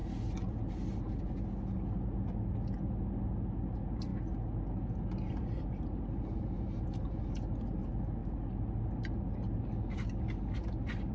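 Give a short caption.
Chewing, with a fork scraping and clicking now and then in a plastic KFC bowl of mashed potatoes, over a steady low hum inside the car.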